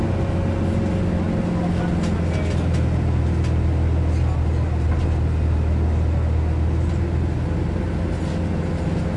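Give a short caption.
Steady engine and road hum heard from inside a moving vehicle's cabin.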